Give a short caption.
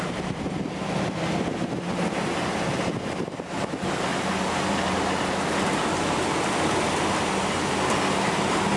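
Engine of a 1950s Ford 4x4 pickup running as it drives up a gravel road, heard from inside the cab as a steady low drone with tyre and road noise. The sound drops out briefly a few times.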